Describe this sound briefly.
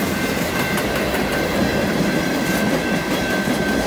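Freight cars rolling over a road grade crossing: a continuous rumble and clatter of steel wheels on rail.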